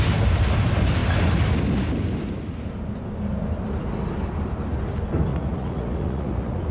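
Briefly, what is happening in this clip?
Freight train cars rolling past, their steel wheels clattering over the rails.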